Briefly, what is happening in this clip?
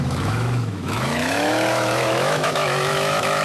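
Rock bouncer buggy's LS V8 engine revved hard at full throttle, climbing a steep dirt hill.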